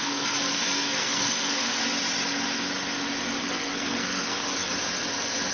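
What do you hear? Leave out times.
Electric-motor-driven corn cob grinding mill running steadily while grinding cobs into powder: a loud, even grinding rush over a steady motor hum.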